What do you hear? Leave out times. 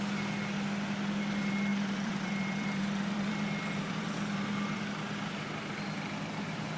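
Delivery truck backup alarms beeping over a steady low drone.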